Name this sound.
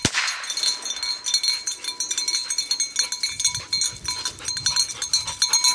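dog bell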